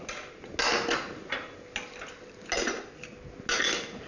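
A handful of sharp clinks and knocks of kitchen utensils and bowls being handled on a counter, spaced irregularly, the loudest one near the end.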